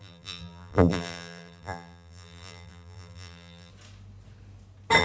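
Crockery clattering as dishes are moved about: a loud clatter with a ringing tail about a second in, another near the end, and a few lighter knocks between.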